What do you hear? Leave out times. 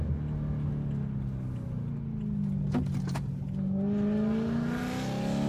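BMW E92 M3's 4.0-litre V8, heard from inside the cabin through a full IPE valved exhaust with the valves open.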